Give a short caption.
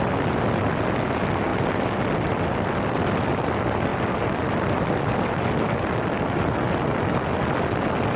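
DJI Phantom 4 quadcopter's propellers and motors running in flight, picked up by a camera mounted on the drone itself: a steady, dense rushing noise with a thin high whine on top.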